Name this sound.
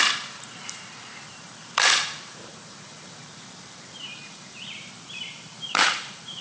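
wooden sword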